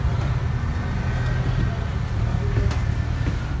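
Low steady background hum, with a faint click about three seconds in.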